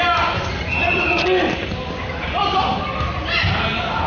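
Players and spectators shouting and calling in a large indoor hall, with a thud from the ball near the end.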